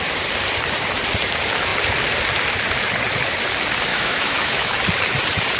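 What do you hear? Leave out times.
Sleet and small hail falling on a car and the ground: a steady hiss with faint scattered ticks of pellets.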